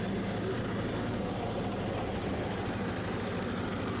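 Suzuki Burgman 125 fuel-injected scooter's single-cylinder four-stroke engine idling steadily.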